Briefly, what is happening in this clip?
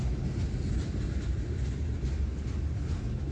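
Freight cars of a long CSX train, mostly tank cars, rolling past close by: a steady heavy rumble of steel wheels on rail with rapid clicking and a few brief high-pitched wheel squeals.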